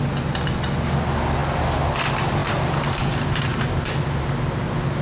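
Small steel hardware (bolts and grease fittings) clicking and clinking as it is picked through by hand on a wooden tray: a scattered run of light ticks, the sharpest about four seconds in, over a steady low hum.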